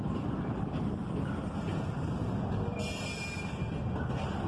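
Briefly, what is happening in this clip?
Double-stack intermodal container well cars rolling past on the rails: a steady noise of steel wheels on track, with a high hiss that comes and goes.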